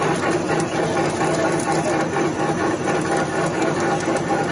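Steady, loud hum of running machinery on a puffed corn snack production line, with no breaks or changes.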